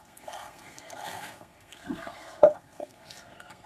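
Soft scraping and rustling of fingers and food in steel plates and bowls as children eat by hand, with one sharp metal clink about two and a half seconds in.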